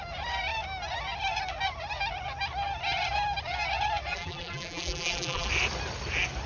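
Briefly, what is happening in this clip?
Flock of Bewick's swans (tundra swans) calling, many overlapping honking calls over a steady chorus of more distant birds.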